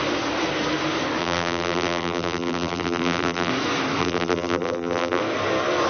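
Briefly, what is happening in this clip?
A pack of dirt late model race cars' V8 engines running hard at racing speed, loud and continuous. Their pitch rises and falls as the cars accelerate down the straights and lift into the turns.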